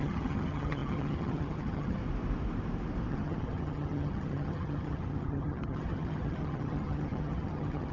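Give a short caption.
A 2M62 twin-section diesel locomotive's two-stroke diesel engines run with a steady low drone as it moves away along the track. The sound fades slowly.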